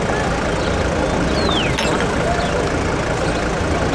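Outdoor street background with a low, steady vehicle rumble. A single sharp click comes about two seconds in, just after a short falling chirp.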